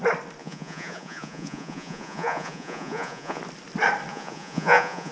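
Hungarian vizsla barking in short calls, about five times at uneven intervals, over the rustle of someone running through forest leaf litter.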